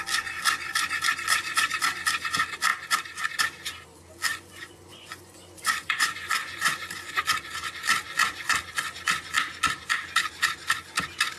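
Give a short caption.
Chef's knife chopping fresh leafy herbs on a wooden cutting board.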